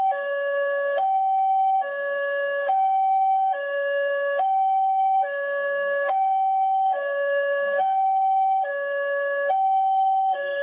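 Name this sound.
crossing alarm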